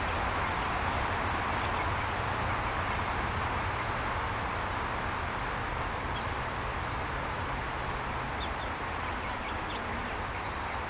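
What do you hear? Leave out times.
Steady background hiss with faint, short, high peeps from young chickens scattered through it.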